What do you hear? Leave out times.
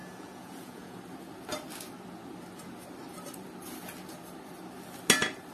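Aluminium non-stick pans knocking against each other as they are handled, four clinks with a brief metallic ring.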